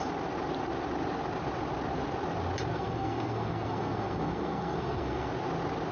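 A steady low hum runs throughout, with a single short click about two and a half seconds in.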